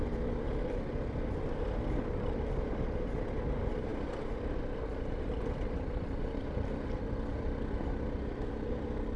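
BMW G 310 GS single-cylinder motorcycle engine running at a steady pace on a gravel track, with a low rumble of wind and tyres underneath.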